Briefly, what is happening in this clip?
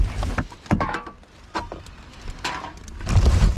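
Gloved hands rummaging through rubbish in a wheelie bin: plastic packaging and bags rustling and crinkling, with clicks, knocks and heavy bumps of containers and the bin being handled.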